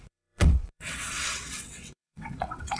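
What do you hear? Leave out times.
Watercolour painting sounds: a string of short brush swishes and scrapes on paper, with small taps and a drip-like plop, each snippet cut off into silence.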